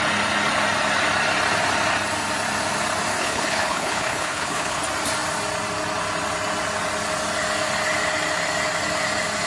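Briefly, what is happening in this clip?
Small CNC woodturning lathe running its automatic cycle.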